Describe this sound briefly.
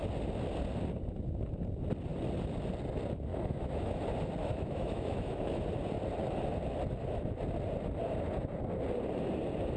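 Steady wind noise from airflow over the microphone of a camera on a paraglider in flight: a loud, low rush with no engine tone, its hissy upper part dropping away briefly a few times.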